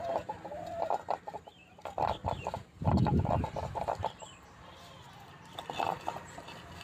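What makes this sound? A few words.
chicken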